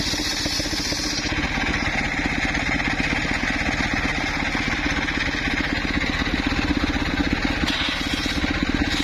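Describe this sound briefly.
Belt-driven circular sawmill running with its blade ripping lengthwise through a coconut-palm trunk: a steady motor drone under the hiss of the cut, which changes in tone a few times as the cut goes on.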